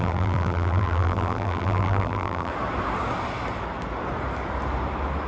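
Outdoor road-traffic noise: a steady low engine hum over a broad road-noise hiss, the hum fading about two seconds in.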